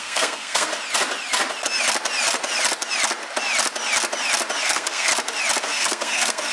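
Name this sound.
gunfire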